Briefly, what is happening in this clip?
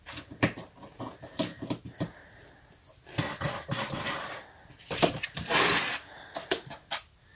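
Claws scratching and scrabbling at the inside of a cardboard box in irregular clicking bursts.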